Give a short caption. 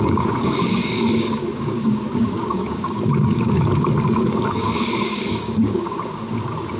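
Scuba regulator breathing heard underwater.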